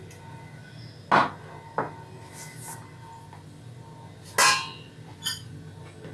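Kitchenware knocking: two sharp clinks, one about a second in and another just under four and a half seconds in, each followed by a lighter tap, the later ones ringing briefly like a utensil or dish striking a bowl.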